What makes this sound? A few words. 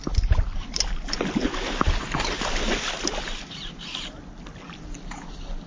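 fish splashing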